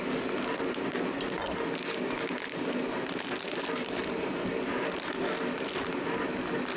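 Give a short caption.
Vacuum-sealed plastic sausage packaging crinkling and crackling as gloved hands pull it open, over a steady hum of kitchen machinery.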